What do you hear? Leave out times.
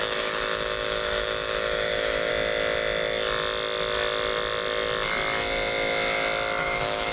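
Corded electric dog grooming clippers with a #30 blade running with a steady hum while trimming the fur between a puppy's paw pads.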